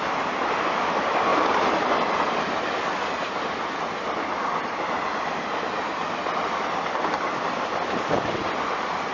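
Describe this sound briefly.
Indian Railways express passenger train passing at high speed.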